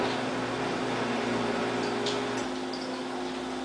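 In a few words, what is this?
mechanical hum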